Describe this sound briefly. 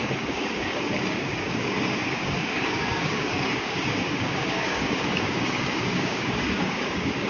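Propeller wash of the passenger ship Sabuk Nusantara 106 churning the water beside the quay: a steady rushing, with the ship's engine running underneath.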